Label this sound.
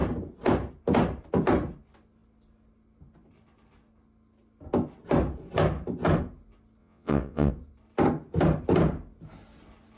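hammer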